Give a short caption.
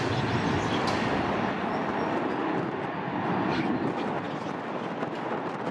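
Jet engines of a twin-engine Airbus A330 at takeoff thrust during the takeoff roll.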